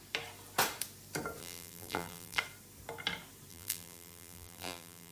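Cumin seeds sizzling in hot ghee in a non-stick frying pan while a wooden spoon stirs them, with sharp, irregular ticks and crackles about every half second. This is the tempering (tadka) stage, whole cumin frying in the fat.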